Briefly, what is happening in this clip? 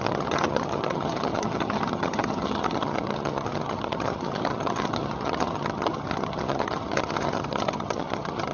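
Steady rain falling, a dense patter of drops.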